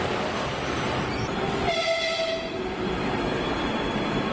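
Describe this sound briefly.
TEP70BS diesel passenger locomotive running light along the station track, its V16 diesel engine running steadily.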